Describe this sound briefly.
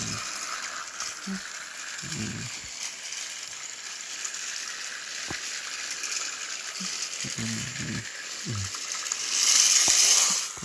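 Battery-powered Thomas & Friends toy train engines running on plastic track: a steady motor whir with rattling and many short low knocks.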